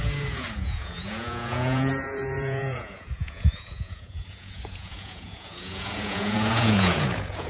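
Cattle mooing: three long, low moos, the last one falling in pitch at its end.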